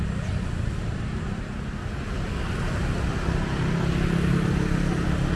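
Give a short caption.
Steady rumble of road traffic, cars passing on a city street.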